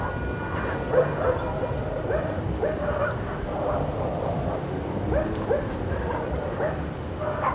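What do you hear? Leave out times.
Night ambience: crickets chirping steadily, with scattered distant dog barks throughout.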